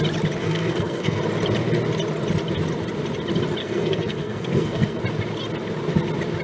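Steady car engine and road noise heard inside the cabin, picked up by a dashcam's built-in microphone while driving.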